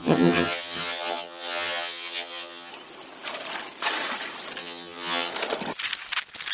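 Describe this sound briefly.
Water trickling and pouring as a plastic zip-lock bag is rinsed out by hand.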